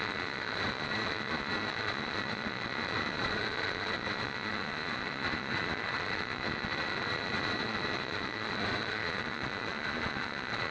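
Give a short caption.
A HobbyZone Champ micro RC plane's small electric motor and propeller running steadily, heard up close from an onboard camera, with air rushing over the microphone.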